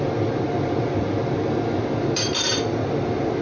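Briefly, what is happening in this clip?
An air fryer's fan runs with a steady hum.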